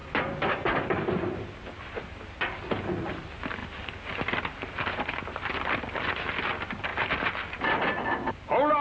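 Clattering, knocking and rustling as rags and paper are pulled out of a clogged wood-burning range, whose blockage is why it won't draw. Near the end a man's voice calls out.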